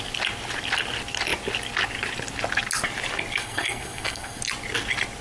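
Close-miked chewing of a mouthful of malatang, bean sprouts and wide glass noodles, with irregular crunching and wet mouth clicks. The loudest click comes about halfway through.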